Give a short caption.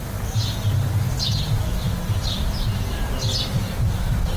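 Small birds chirping.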